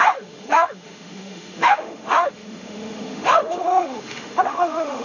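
Lhasa Apso barking inside a car at the car wash wand circling the car: five sharp barks, then two longer, wavering barks near the end.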